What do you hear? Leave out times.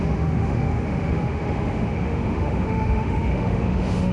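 JR Yamanote Line electric commuter train running on the rails: a steady rumble with a thin electric motor whine that slowly rises in pitch as the train gathers speed.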